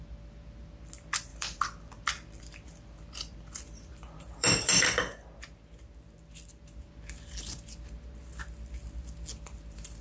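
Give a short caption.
Glitter slime being stretched and squeezed by hand: scattered soft clicks and crackles.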